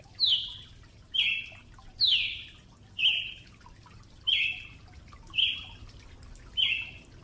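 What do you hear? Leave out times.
Brazilian tanager calling.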